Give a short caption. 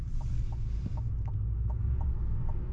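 Inside the cab of a Chevrolet Silverado 2500 ZR2 Bison on the move: steady low engine and road rumble.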